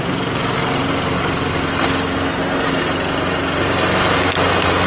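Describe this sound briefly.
Steady low mechanical hum, like a motor running somewhere in the background.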